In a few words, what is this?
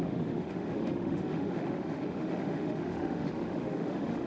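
jet engine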